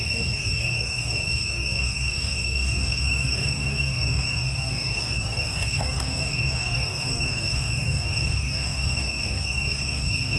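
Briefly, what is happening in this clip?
Steady, high-pitched drone of insects in the forest canopy, unbroken throughout, over a low rumble.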